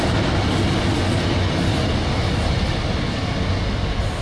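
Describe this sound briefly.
Class 150 Sprinter diesel multiple unit running past and pulling away along the platform, its underfloor diesel engine hum and wheel noise fading as it recedes.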